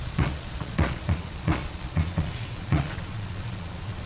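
About seven sharp knocks and clicks over two to three seconds as a steel bracket is handled and set down on a hardboard table.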